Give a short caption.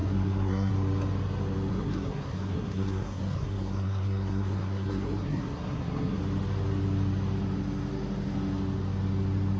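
Engine running steadily at a high, even speed.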